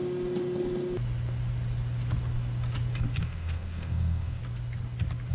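Scattered light computer mouse and keyboard clicks over a steady hum; the hum's pitch drops abruptly about a second in.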